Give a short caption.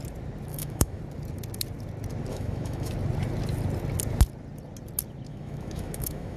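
Dry twigs and sticks clicking and snapping as they are laid by hand onto a stone fire pit: a handful of sharp, irregular cracks.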